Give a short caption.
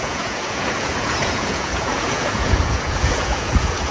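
Sea waves washing on a rocky shore.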